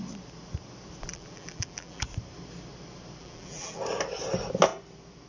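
Light kitchen handling noises from hands working a filled tortilla on a grill plate: a few scattered small clicks and taps, then a brief rustling scrape that ends in a sharp knock near the end.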